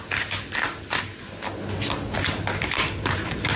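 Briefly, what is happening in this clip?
A deck of oracle cards being shuffled by hand: a long, uneven run of soft card flicks and riffles.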